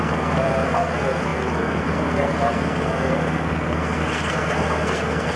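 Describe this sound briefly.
Radial engines of two Boeing Stearman biplanes idling steadily on the ground, propellers turning.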